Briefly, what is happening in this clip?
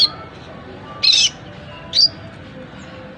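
Four-month-old red siskin singing: a few scattered sharp calls.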